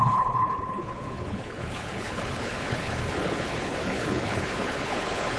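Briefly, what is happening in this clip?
Hummer H1 wading through a muddy pond: the wash and splash of water pushed aside by the truck over a low engine rumble.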